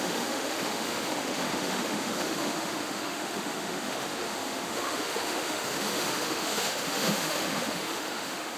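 Steady rush of sea surf washing through a rocky channel.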